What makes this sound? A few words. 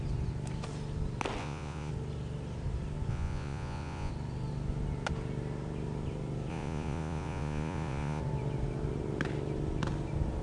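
baseball mitt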